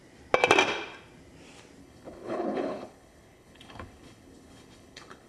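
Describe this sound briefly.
Kitchen cooking sounds: a run of light taps and knocks.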